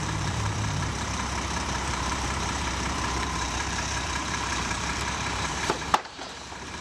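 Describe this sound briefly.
Heavy diesel engines of a Mack dump truck and construction machinery running near idle.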